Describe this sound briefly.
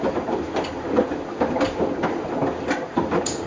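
Samsung Eco Bubble front-loading washing machine in its wash cycle: the drum turning and the laundry tumbling inside it with a steady clatter of small knocks.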